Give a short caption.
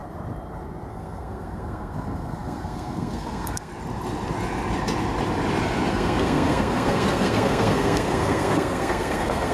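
Diesel-hauled passenger train approaching and passing close by.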